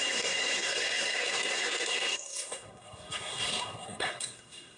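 Bench drill press boring through rusty steel angle iron: a steady grinding with a high whine, which stops about two and a half seconds in. A few knocks follow, then a sharp metal clank about four seconds in as the angle iron is lifted off the drill table.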